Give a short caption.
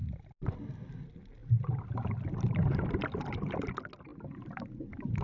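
Underwater breathing through a diver's SNUBA regulator.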